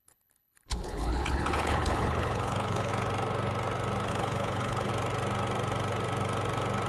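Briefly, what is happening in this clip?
Silence.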